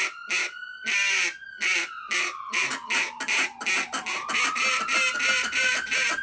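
Ducks quacking in a rapid run of loud calls, about three a second, over a siren that wails slowly up and down.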